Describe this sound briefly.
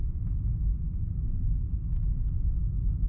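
Steady low road rumble inside a moving car's cabin, with a few brief rustles over the top.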